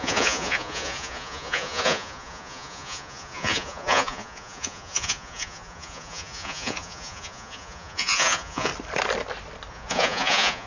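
Scattered knocks and clicks of small hand tools, screwdrivers among them, being picked up and handled on a workbench, with two louder clusters of clatter near the end.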